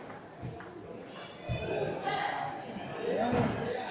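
Table tennis ball being hit, a few sharp irregular pings off the bats and table as a rally gets under way, with voices in the echoing hall.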